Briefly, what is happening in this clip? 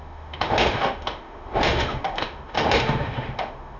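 Repeated kick-starting of a 2003 MBK Booster Spirit's 50 cc two-stroke scooter engine.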